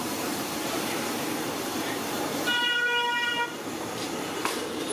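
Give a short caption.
Steady street din.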